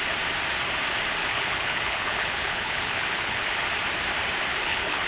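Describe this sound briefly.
Water pouring over a small two-step river weir: a steady rushing splash.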